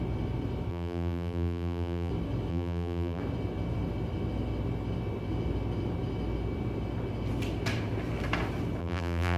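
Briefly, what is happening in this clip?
Steady low mechanical hum of room machinery.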